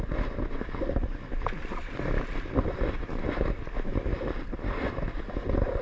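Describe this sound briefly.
Wind buffeting an action-camera microphone over water splashing and gurgling against a paddled kayak's hull in choppy water.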